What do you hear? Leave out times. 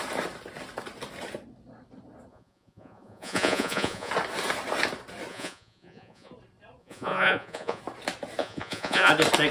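Paper flour sack rustling and crinkling as a cup scoops flour out of it and tips it into a ceramic mixing bowl.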